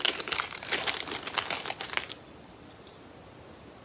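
A small bag crinkling and rustling as it is handled and a little charm is pulled out of it. The crackling stops about two seconds in.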